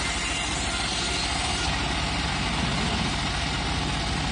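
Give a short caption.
Homemade band saw sawmill running and ripping a teak log lengthwise: a steady machine drone with the hiss of the blade cutting through the wood.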